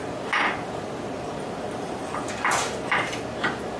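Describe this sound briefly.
Light clicks and taps as dry Pu-erh tea leaves are pushed with a wooden tea pick from a porcelain tea holder into a small clay Yixing teapot. There are about seven short clicks.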